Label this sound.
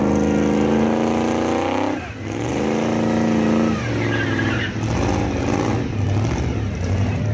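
car engine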